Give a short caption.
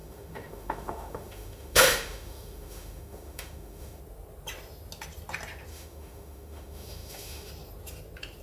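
Hands working a Xiaomi M365 scooter's rubber tyre back onto its wheel rim: scattered rubbing and small clicks.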